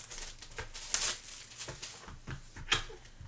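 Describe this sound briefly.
A cardboard trading-card hobby box being handled and opened, with its sealed foil packs inside rustling and crinkling: a string of short scrapes and rustles.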